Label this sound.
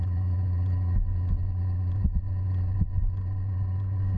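diesel heater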